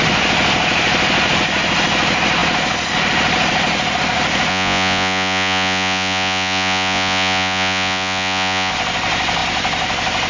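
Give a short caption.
Band sawmill ripping a teak log lengthwise: a steady machine drone and whine from the running saw, with the hiss of the blade cutting through the wood.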